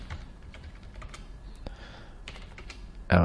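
Computer keyboard typing: scattered, soft key clicks as a password and then a short command are entered.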